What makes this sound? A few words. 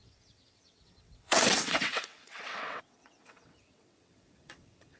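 rifle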